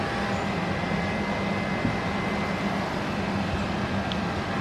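A steady mechanical hum under an even rushing noise, unchanging throughout.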